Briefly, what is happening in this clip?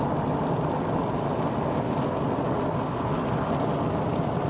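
Steady road and engine noise from a moving vehicle, heard inside the cabin.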